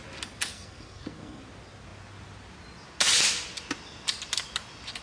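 A Seneca Eagle Claw .25 calibre PCP air rifle firing one shot at full power about three seconds in, a short sharp crack. A few light clicks come before it, and a quick run of mechanical clicks after it.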